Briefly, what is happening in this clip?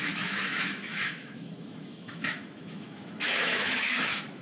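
Kick scooter's small wheels rolling over a concrete walkway.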